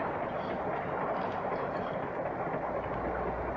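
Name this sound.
train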